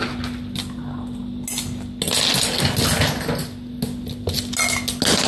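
Clinks and rattles inside a ceramic mug as a small dog pushes its nose into it after food, with a longer rattle a couple of seconds in and a sharp clink near the end.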